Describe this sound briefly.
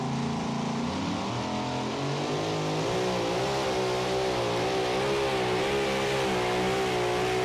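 A modified two-wheel-drive pulling truck's engine idling.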